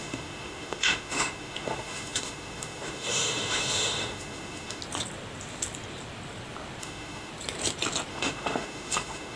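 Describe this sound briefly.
Close-up eating sounds of noodles and crispy fried wonton skins: crunching bites, chewing and slurps of noodles, at irregular intervals.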